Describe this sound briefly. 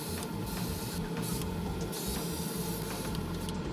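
Airbrush spraying paint with a hiss that starts and stops many times, over a steady motor hum.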